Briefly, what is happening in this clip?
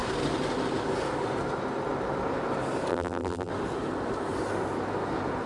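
Steady road and wind noise inside the cabin of a car driving on a highway.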